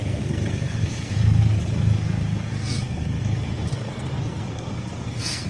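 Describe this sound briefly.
Road traffic.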